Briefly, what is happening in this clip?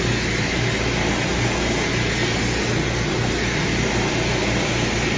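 Dyson hair dryer blowing steadily.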